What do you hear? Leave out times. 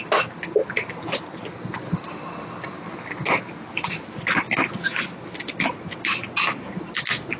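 Irregular small clicks and taps from hands handling a vape rebuildable dripping atomizer.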